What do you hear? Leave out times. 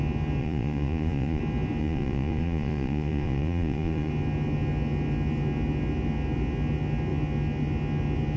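Airbus A321-200 jet engines and airflow heard inside the cabin over the wing in flight after takeoff: a steady, unchanging drone with a deep hum and a few constant whining tones above it.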